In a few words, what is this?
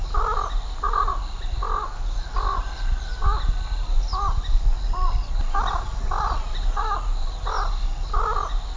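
bird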